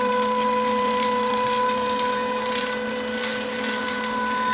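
Steady electric machine hum: one fixed tone with several higher overtones, unchanging throughout, with a few faint ticks over it.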